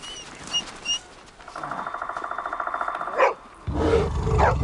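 Grey wolves snarling: a few short high whines, then a rasping growl about two seconds in, a sharp yelp, and a loud deep growl starting near the end.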